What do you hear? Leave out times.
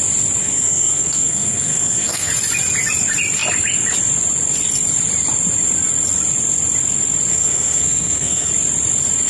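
Riverside ambience: a steady high-pitched insect drone, with birds chirping now and then and a few faint clicks.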